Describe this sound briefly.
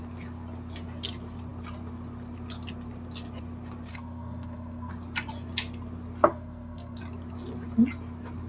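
Eating sounds of barbecued chicken eaten by hand: scattered wet clicks, smacks and chewing.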